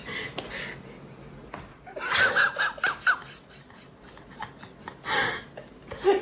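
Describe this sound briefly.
A person laughing and giggling in several short bursts, with a few light pats of a hand on a cat's back between them.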